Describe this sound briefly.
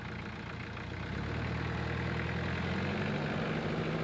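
Jeep Cherokee XJ's diesel engine idling steadily.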